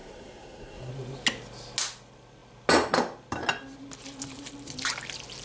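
Tongs clacking against a nonstick wok, then scraping and clicking as stir-fried rice noodles and vegetables are tossed. The loudest sound is a few sharp clacks between about one and a half and three and a half seconds in, over a low steady hum.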